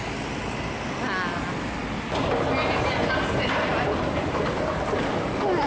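Steady urban background noise of street traffic and then a metro station, getting louder about two seconds in, with scattered voices over it.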